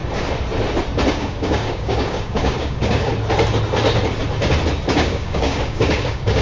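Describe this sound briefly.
Track sound of a moving LHB passenger coach, heard at its open window: a steady wheel-on-rail rumble with a dense, rapid clatter of the wheels over rail joints.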